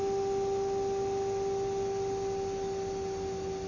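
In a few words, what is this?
tone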